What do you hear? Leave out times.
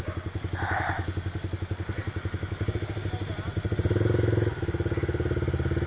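Yamaha R15's single-cylinder engine breathing through an aftermarket Akrapovic exhaust, idling with an even pulsing beat.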